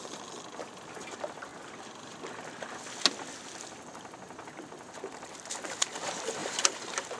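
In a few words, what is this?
fish handling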